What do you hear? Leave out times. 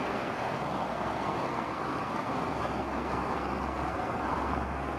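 1990 International 4900 fuel and lube truck's diesel engine running steadily.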